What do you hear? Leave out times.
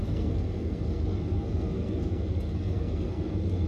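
Steady low rumble of a jet airliner heard from inside the cabin as it taxis.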